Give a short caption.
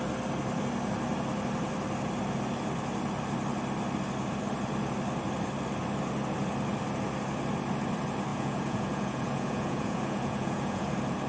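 Dump truck's diesel engine running.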